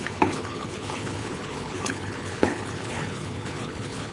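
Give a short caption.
Wooden spatula stirring a thick mixture of grated carrot, milk and semolina in a metal frying pan, with irregular taps and scrapes of the spatula against the pan over a steady sizzle from the cooking.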